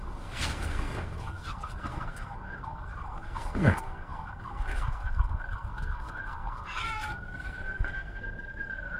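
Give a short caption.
Emergency-vehicle siren, faint.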